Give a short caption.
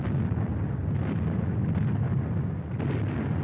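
Wind rumbling on the camera's microphone, with a hiss of rain over it and a few faint knocks.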